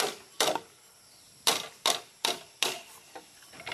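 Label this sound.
wood striking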